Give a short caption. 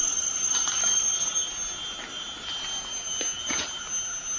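Forest insects shrilling steadily in several high, unbroken tones, with a few sharp wooden knocks as cut poles are handled.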